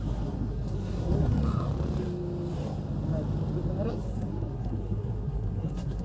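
Moving vehicle's engine and road noise heard from on board: a steady low drone at cruising speed.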